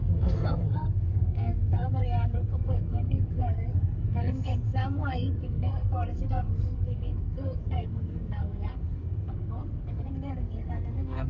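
Steady low rumble of a moving car heard inside the cabin, under lively conversation.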